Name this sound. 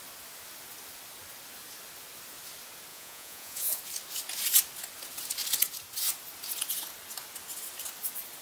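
paper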